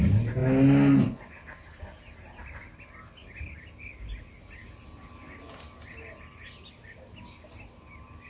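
Ducklings peeping, a scatter of short, faint high chirps throughout. Right at the start a much louder, low-pitched call lasts about a second.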